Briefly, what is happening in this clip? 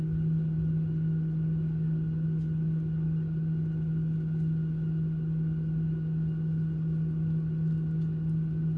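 Steady drone inside the cabin of a Boeing 737-800 taxiing, heard from a seat over the wing: a strong low hum with fainter higher steady tones over a rumble.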